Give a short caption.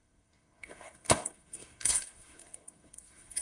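A blade puncturing and tearing the printed inner seal of a plastic powder tub.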